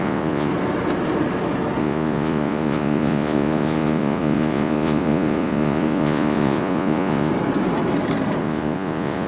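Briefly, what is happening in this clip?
A vehicle rolling slowly along a driveway.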